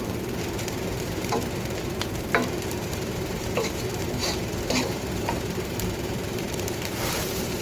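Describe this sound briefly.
Pancit noodles sizzling in a pot on the stove as they are stirred and tossed with a wooden spoon and a plastic spoon, with scattered light knocks and scrapes of the utensils against the pot.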